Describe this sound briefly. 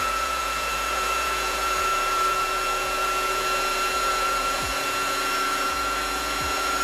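ZVS induction heater running with a crucible glowing inside its work coil: a steady whine over a continuous hiss, the whine edging slightly higher in pitch.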